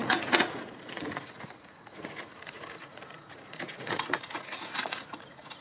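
Knocks and rattles of a walk-behind lawn mower being tipped over onto its side: its plastic and metal parts clatter and bump in two bunches of handling noise.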